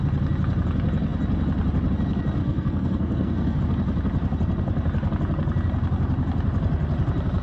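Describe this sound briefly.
Tandem-rotor Chinook helicopter hovering low, its rotor blades beating out a loud, steady rapid chop over a steady high turbine whine. It holds the hover as it draws fire retardant up its hanging hose from a portable tank.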